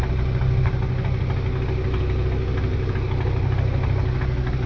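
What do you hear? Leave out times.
Engine aboard a wooden fishing boat running steadily, a low drone with a constant hum.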